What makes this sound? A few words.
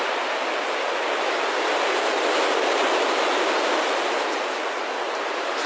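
bird flock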